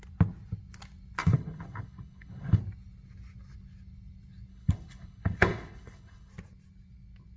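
Handling noise of a NOCO Boost XL GB50 portable jump starter: its case knocking and scraping on a wooden tabletop as it is picked up and turned over, in a series of separate thunks and clicks with a quieter stretch in the middle.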